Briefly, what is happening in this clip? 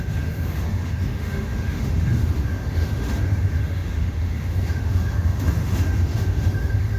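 Freight cars of a slow-moving train rolling past: a steady low rumble of steel wheels on the rails, with a faint steady high tone above it.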